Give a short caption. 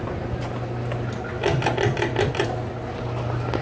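Running ceiling fan's steady low motor hum.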